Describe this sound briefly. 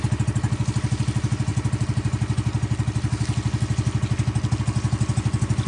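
Small motorboat's engine running steadily while underway, a low, fast, even chug that holds the same pitch throughout.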